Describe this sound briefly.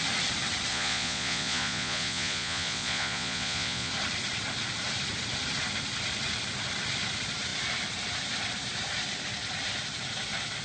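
Diamond wire saw, an old slurry wire saw converted to diamond wire, running through a granite block.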